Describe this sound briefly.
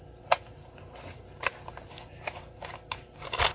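Scattered light clicks and taps of hands working the shell off a Lionel 2046W whistling tender and handling its screws.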